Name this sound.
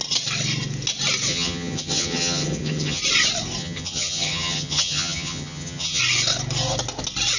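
stir-frying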